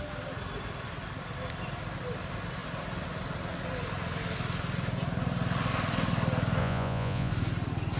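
Outdoor ambience: a low steady hum that grows louder about halfway through and eases off near the end, with about half a dozen short high-pitched chirps scattered through it.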